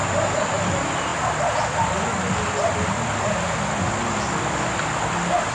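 Insects chirring steadily in a continuous high-pitched drone, over an even outdoor background.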